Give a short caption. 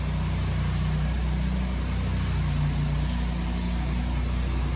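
Engines of a ride-on twin-rotor power trowel and a walk-behind power float running steadily as they power-float a fresh concrete floor.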